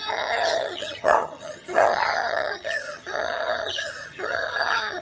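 A young child crying and screaming in a string of high wailing cries, broken by short sobbing breaths.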